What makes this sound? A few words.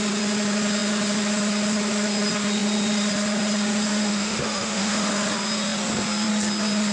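orbital sander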